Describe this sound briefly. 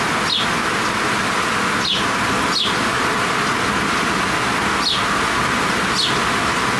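House sparrows chirping.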